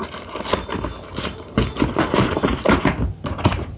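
Irregular rustling, light taps and knocks from things being handled and moved about, as shoes and their packaging are put away and the next pair fetched.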